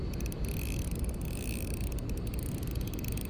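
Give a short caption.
Ryobi Smurf 1000 spinning reel cranked steadily, its gears whirring as a hooked squid is reeled in, under a steady low rumble.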